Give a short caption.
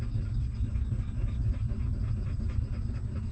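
Mother dog panting quickly and steadily, over a constant low rumble.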